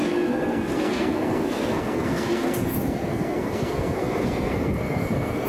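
London Underground Jubilee line 1996 Stock train departing into the tunnel: a steady rumble of wheels on rail with a thin motor whine that rises slightly in pitch as it pulls away.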